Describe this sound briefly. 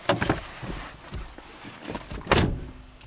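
A series of knocks and clattering bangs.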